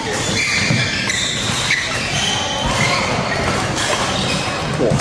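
Badminton rally in a large hall: rackets striking the shuttlecock, with shoes squeaking and footfalls on the court floor, and the hall's reverberation behind.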